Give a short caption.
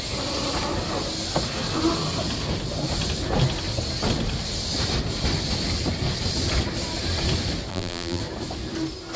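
Narrow-gauge steam locomotive running along the line, heard from on board: a steady rumble of wheels on rail with frequent clicks and clanks, and some hiss of steam.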